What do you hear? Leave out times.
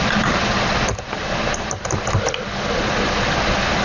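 Scattered computer-keyboard keystrokes and clicks in short clusters, over a steady background hiss.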